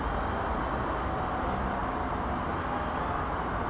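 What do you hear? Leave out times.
Small toy quadcopter's motors and propellers buzzing steadily, their pitch wavering up and down as the throttle changes, over a steady rushing background.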